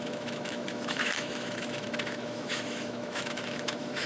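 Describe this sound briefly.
Scissors cutting through folded ruled notebook paper: faint, irregular snips and paper crackle.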